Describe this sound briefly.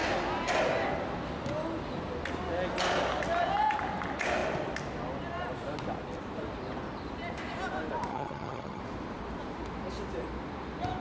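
Indistinct shouts and calls of voices across a football pitch.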